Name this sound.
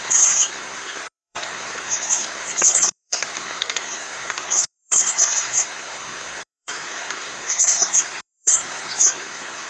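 bird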